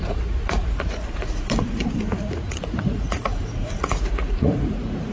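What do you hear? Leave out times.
A dog chewing a dried pig ear treat, with sharp crunching clicks as its teeth bite into the hard ear.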